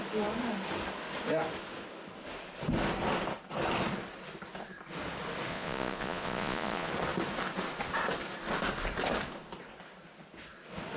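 Rustling and crinkling of a large grey nylon bag being rolled up and handled, a sound the man himself calls too much noise, with a single loud thump about two and a half seconds in.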